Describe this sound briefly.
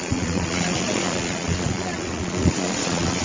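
Small sea waves washing onto a sandy beach in a steady wash, with wind gusting on the microphone and faint voices of beachgoers in the background.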